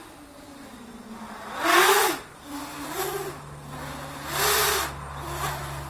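Quadcopter's brushless motors (Redcon 2217, 2200 KV) with 8045 propellers buzzing overhead. The pitch swells into two loud bursts of throttle, about one and a half seconds in and near the end, each a whine that rises and falls, with smaller pitch bumps between. A steady low hum comes in about halfway through.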